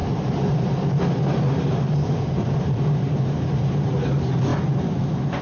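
Electric streetcar running along its track, a steady low hum over the rumble of the wheels on the rails, with a few faint clicks.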